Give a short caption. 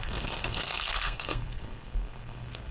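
Foil wrapper of a trading card pack being torn open and crinkled by hand.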